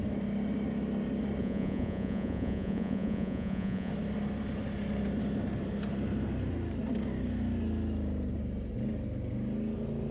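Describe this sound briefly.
Can-Am Renegade 800 quad's V-twin engine running steadily under way on a dirt trail, its pitch rising and falling a little now and then.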